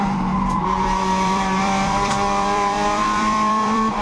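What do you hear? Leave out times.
Race-prepared Honda Civic's four-cylinder engine, heard from inside the stripped cabin, pulling hard under full throttle with its pitch rising.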